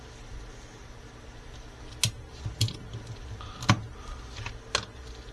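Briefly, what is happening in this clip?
Plastic joints and parts of a transforming robot action figure clicking as the figure is handled and posed, a few sharp scattered clicks over a faint steady hum.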